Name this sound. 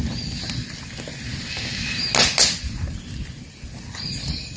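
bird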